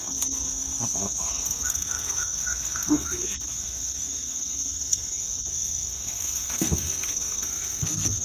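Steady, high-pitched insect chorus (crickets or similar) droning without a break, with a short run of about six chirps about two seconds in and a couple of soft knocks.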